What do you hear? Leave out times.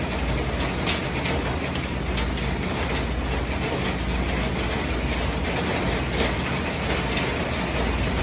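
A steady rushing noise with a low hum underneath it, broken by a few faint, light knocks.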